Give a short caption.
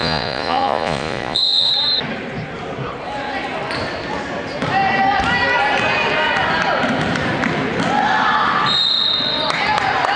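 Basketball game sounds in a reverberant gym: a basketball bouncing on the hardwood floor, with the voices of players and spectators throughout. Several brief high-pitched squeals cut through a few times.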